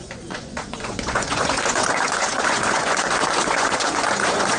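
Crowd applauding. It starts faintly about half a second in, swells over the next second and then carries on steadily.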